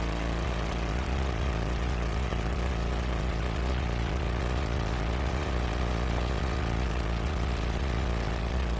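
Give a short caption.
Steady electrical mains hum with a stack of even overtones and a light hiss, unchanging throughout.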